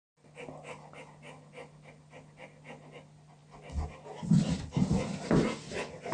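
Cane Corso panting: faint and quick at first, then louder, heavier breaths about twice a second from about halfway through.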